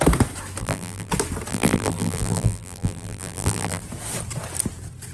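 Irregular knocks and clatter of household items and boxes being handled and shifted, with a couple of sharper knocks in the first two seconds.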